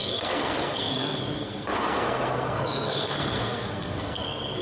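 Shuttlecock struck back and forth by badminton rackets in a rally, four sharp hits about a second and a half apart with the loudest about two seconds in, echoing in a sports hall. Short high squeaks of shoes on the court floor come between the hits.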